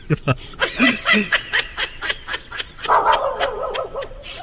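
Laughter in a quick run of short bursts.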